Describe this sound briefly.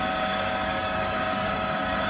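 News helicopter noise: a steady drone with several fixed whining tones over a low rumble, unchanging throughout.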